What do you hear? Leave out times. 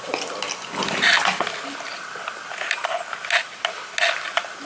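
Dachshund eating: quiet, irregular chewing and crunching clicks from its mouth.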